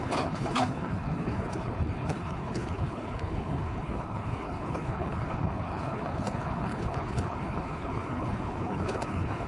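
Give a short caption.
Wind buffeting the microphone and road rumble from an electric scooter riding along a paved village road: a steady low rush.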